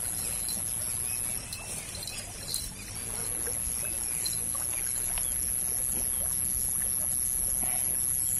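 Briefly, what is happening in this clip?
Rural waterside ambience.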